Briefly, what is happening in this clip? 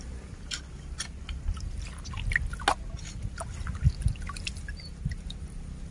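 A hand landing net sloshes and splashes through shallow muddy river water, with scattered drips and trickles, under a steady low rumble.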